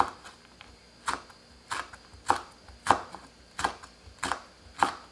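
Chef's knife slicing a red chili pepper diagonally on a wooden cutting board: about nine sharp knocks of the blade on the wood, roughly one every two-thirds of a second.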